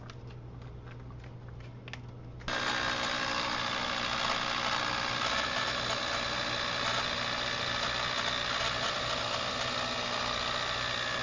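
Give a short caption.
An electric stirring mixer's motor running steadily under load as its paddle churns mayonnaise into a tub of thick red sauce.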